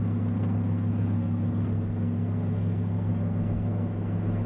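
Car engine running at a steady speed, a constant low hum that holds one pitch throughout.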